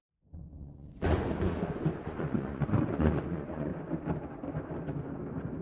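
Thunderstorm: after a brief silence a low rumble of thunder comes in and breaks into a loud crack about half a second in. It then rolls on over heavy rain, slowly easing.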